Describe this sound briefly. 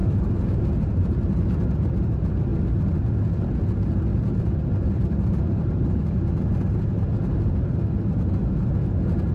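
Cabin noise inside a Boeing 777-300ER on its landing roll: a loud, steady rumble from the GE90 engines and the runway.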